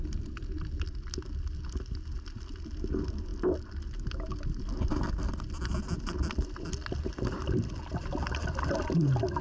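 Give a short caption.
Muffled underwater sound of a diver moving along a reef: water noise with gurgling and short gliding bubble sounds, and many scattered sharp clicks.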